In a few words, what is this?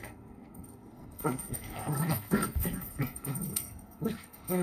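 dog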